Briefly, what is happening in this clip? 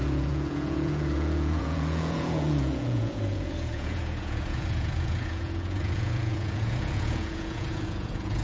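Road traffic: vehicle engines running close by.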